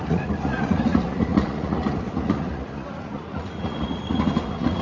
Poznnan, downtown, near Okraglak office building - evening tram activity
many trams cross their way at this intersection distributing denizens to all parts of the city. seems that they have quite a busy schedule as trams pass here continually. the squeal of wheels on the tracks and car rattle reverberates nicely off the old tenements.
Poznan, Poland, October 2014